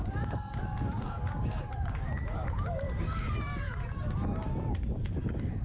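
Several people shouting and yelling, with long drawn-out calls, over a steady wind rumble on the microphone.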